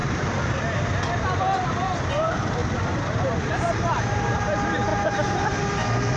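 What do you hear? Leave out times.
Farm tractor engines running as a line of tractors idles and drives along a road, a continuous loud engine rumble with people's voices mixed in.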